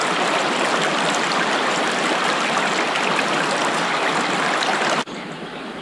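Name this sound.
river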